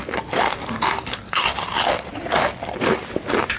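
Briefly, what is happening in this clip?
Close-miked crunching and chewing of crisp fried papad.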